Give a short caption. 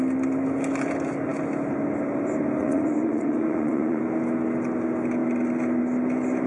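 Car engine and tyre noise while driving: a steady hum whose pitch drifts up and down a little as the speed changes.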